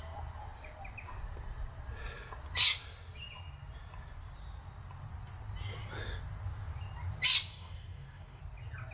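Birds calling: a short, loud, high call about three seconds in and again about seven and a half seconds in, with fainter chirps between, over a low steady rumble.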